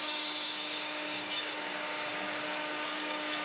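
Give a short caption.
CNC router spindle running at a steady pitch while a 60-degree V-bit cuts wood, cleaning up around raised letters, the cutting noise rising and falling slightly as the bit moves.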